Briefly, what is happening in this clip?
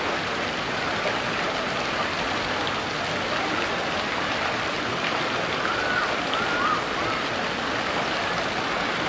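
Steady rush of running water from the pool's water feature.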